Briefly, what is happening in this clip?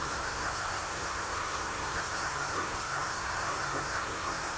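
Steady pouring rain falling on the forest, with a few sharper drops ticking now and then.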